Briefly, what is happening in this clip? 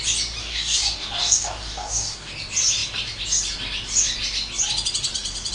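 Small birds chirping and twittering in quick overlapping notes throughout, the mixed chatter of barn-dwelling birds such as barn swallows and house sparrows in a barn. Lower calls with several pitches break in now and then.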